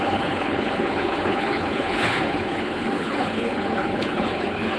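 Screw conveyor running: a steady mechanical rumble and rattle under a constant whine, with a few light clicks.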